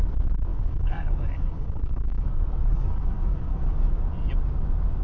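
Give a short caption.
Steady, loud low rumble of road and wind noise heard from inside a car cruising at highway speed.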